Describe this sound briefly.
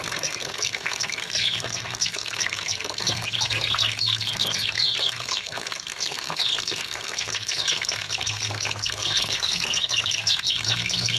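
Several small songbirds chirping and twittering in fast, high, overlapping trills over the steady sound of running water.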